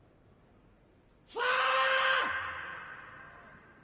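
A single loud shout in a steady high pitch, starting about one and a half seconds in and lasting about a second, then cutting off and echoing away in a large hall.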